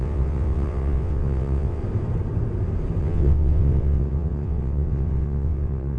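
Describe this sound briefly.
A car driving along the road: a steady low rumble of tyres and engine, swelling slightly at times.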